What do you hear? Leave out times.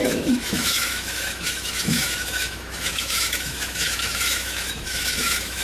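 Folded paper slips rustling as a hand stirs through them inside a glass jar, with a few light knocks of fingers against the glass.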